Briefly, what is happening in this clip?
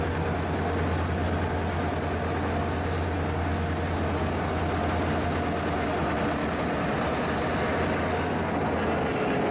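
Two EMD GP38-2 locomotives' two-stroke diesel engines running as they pass at close range.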